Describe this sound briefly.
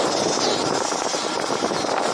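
Steady rush of wind buffeting the microphone of a camera riding along on a bicycle at speed, with rapid crackling throughout.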